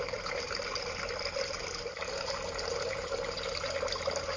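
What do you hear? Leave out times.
Water from a small homemade cement fountain pouring in thin streams from three PVC pipe spouts and splashing steadily into the water-filled basin below.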